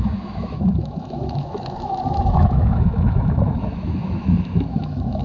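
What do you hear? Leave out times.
A scuba diver breathing through a regulator underwater.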